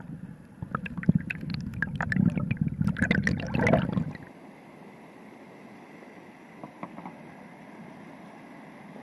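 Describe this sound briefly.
River water gurgling and rushing, heard muffled through an underwater camera's housing.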